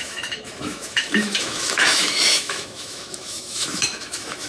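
Chopsticks clinking and scraping among clam shells in a glass serving bowl: a scatter of light clicks, the loudest about two seconds in.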